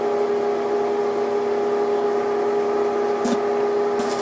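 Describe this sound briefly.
Arc welding steel, with rebar and pipe being welded onto a rebar door frame.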